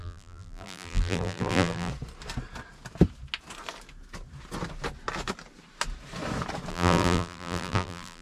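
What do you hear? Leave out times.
A person crawling over rough cave rock: scuffing and scraping of clothing and body against the rock.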